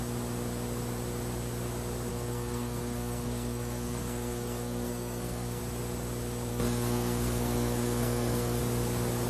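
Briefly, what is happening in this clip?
Steady electrical mains hum, several low tones with a faint thin high whine and hiss over them, on an old video recording's sound track.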